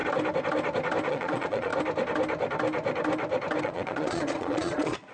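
Steady scraping whir of a Stewart-Warner handheld tachometer's tip pressed into the spinning flywheel hub of an Empire hit-and-miss engine, with the flywheel turning at about 275 to 300 rpm. The sound drops out briefly near the end.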